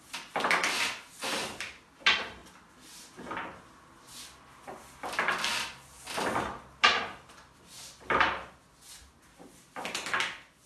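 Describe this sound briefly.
Long thin wooden rolling pin (oklava) rolling yufka dough back and forth on a glass tabletop.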